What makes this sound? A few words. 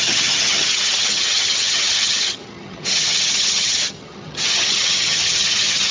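power ratchet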